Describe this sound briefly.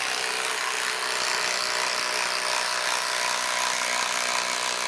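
DeWalt 12V Xtreme impact driver on high speed, hammering continuously as it drives a 6-inch Spax screw into a log's end grain: a steady, rapid impacting rattle over the motor's whine, with no let-up.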